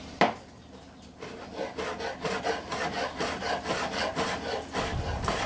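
A chef's knife cutting through bacon on a plastic cutting board: a sharp knock of the blade on the board just under half a second in, then rapid rasping strokes about four a second. Wind rumble comes in near the end.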